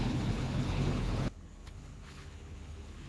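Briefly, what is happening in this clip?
Steady low mechanical rumble.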